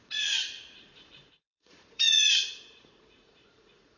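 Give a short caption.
Blue jay calling: four 'jay' calls, the first softer and the last two in quick succession, with faint high chirping in between.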